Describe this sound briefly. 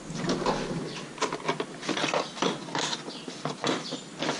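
Metal hand tools and sockets clinking and clattering while being sorted out to torque the wheel lug nuts.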